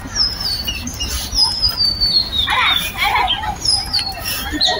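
Songbird calling in park trees: a run of high, thin whistled notes sliding downward, then a short burst of busier chattering and one more high note near the end.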